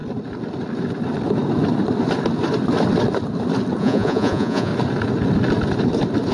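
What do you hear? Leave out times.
Wind noise on the microphone of a payload camera descending under parachute.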